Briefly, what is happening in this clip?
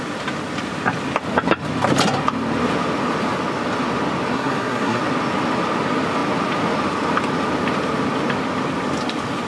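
Car exhaust recorded right at the tailpipe while driving at low speed, the engine note rising and falling with throttle.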